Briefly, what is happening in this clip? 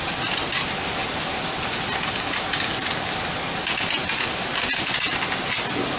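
Kitchen knife peeling a raw turnip.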